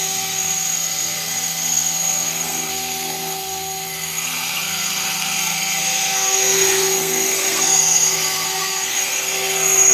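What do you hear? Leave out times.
Align T-Rex 500 electric RC helicopter flying: steady rotor hum with a high motor and gear whine.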